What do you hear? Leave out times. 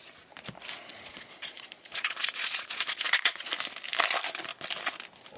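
Rustling and crinkling from a foil trading-card pack and a stack of baseball cards being handled, in three louder stretches.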